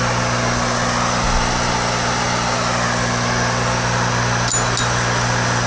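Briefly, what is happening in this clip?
Steel bolts clinking lightly a few times as they are handled and set into a transmission differential's ring gear, over a steady hum.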